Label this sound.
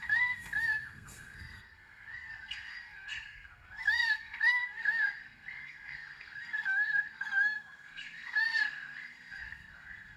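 bird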